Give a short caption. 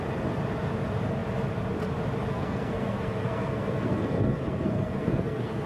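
Steady mechanical drone of dockside machinery beside a moored warship: a low rumble under a constant hum that does not change.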